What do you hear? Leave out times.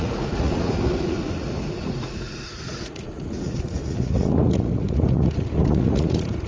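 Wind rushing over the camera microphone as a mountain bike descends a paved road at speed.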